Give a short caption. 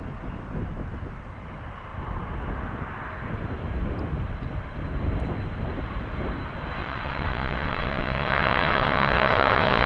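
Boeing 747-8F freighter's four GEnx turbofan engines on final approach.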